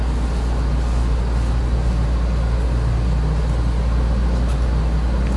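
Steady low rumble of room background noise, with a few faint ticks near the end; it cuts off abruptly at the end.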